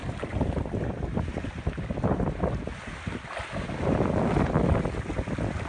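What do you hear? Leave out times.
Wind buffeting the microphone over the rush of water along the hulls of a trimaran sailing at about 6 knots.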